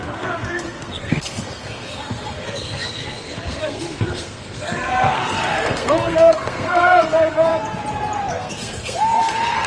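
A basketball being dribbled and bouncing on a hardwood gym floor, with short sneaker squeaks and voices from players and spectators.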